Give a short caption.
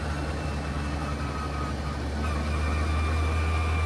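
Quad bike engine running while riding, with heavy wind rumble on the phone's microphone and a faint steady whine.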